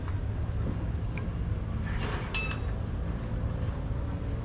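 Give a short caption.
Steady low rumble of a vehicle engine running.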